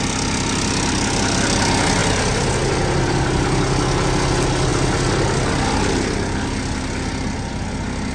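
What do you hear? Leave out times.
Unimog 416's inline-six diesel engine idling steadily, driving its onboard air compressor to build the air tank back up to pressure.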